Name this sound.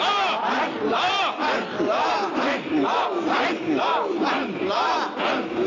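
chanting crowd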